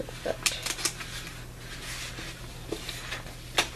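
A hardcover book being handled: soft paper rustling with a few light clicks and taps as it is turned over.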